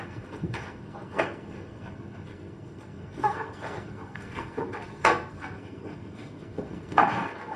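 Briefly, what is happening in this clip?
A Sheltie and a Birman kitten play-fighting on a sofa.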